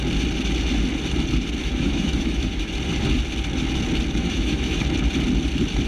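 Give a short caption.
Mercruiser 496 HO big-block V8 of a Warlock 25 SXT catamaran running steadily at speed.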